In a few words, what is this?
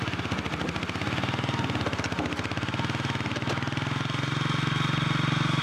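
loader engine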